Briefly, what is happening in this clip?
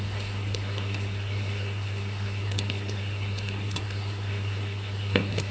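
Sharp plastic clicks and light handling noise from fingers working at a liquid CPU cooler's pump block, prying at its stuck protective plastic film, over a steady low hum.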